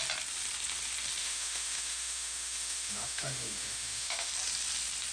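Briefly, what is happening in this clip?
Salmon fillets and vegetables sizzling steadily on an electric grill pan.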